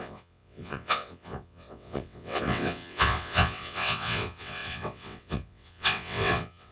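Handling noise of a Dualit toaster's cast aluminium end cover being worked on and turned over: irregular clicks, knocks and rubbing of metal, with the power cable and its grommet being pushed through the casting.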